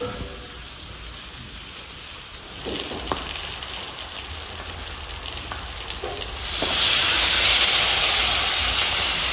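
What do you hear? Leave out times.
Flour-coated whole fish sizzling as they fry in hot oil, a steady hiss that drops away and returns a few times.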